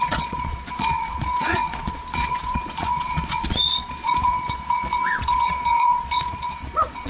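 Livestock bells ringing and clanking, with a few short rising-and-falling animal calls.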